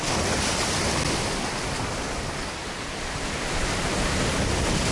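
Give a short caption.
Sea surf: small waves breaking and washing in shallow water, swelling and easing in surges.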